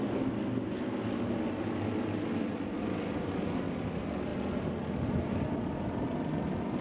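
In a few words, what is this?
propeller aircraft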